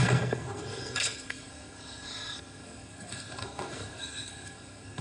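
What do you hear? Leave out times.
Scattered clicks and light clatter of wires, plug connectors and metal parts being handled on a workbench.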